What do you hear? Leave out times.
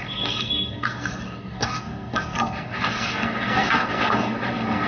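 A stainless steel bowl knocking and scraping against the rim of a plastic bowl as grated cabbage is tipped out, with about five sharp knocks over the soft rustle of the shreds sliding in.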